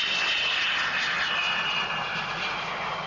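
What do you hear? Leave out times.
The twin Rolls-Royce Avon turbojets of a de Havilland Sea Vixen running as the jet rolls past on the runway. A high whine sits over a rushing roar.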